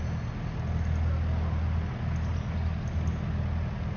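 Steady low rumble with a few faint, short high chirps.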